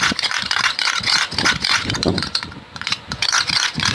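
Metal spoon stirring and scraping around a small metal bowl, mixing a thick powder-and-liquid face-pack paste: a quick, irregular run of scrapes and clinks.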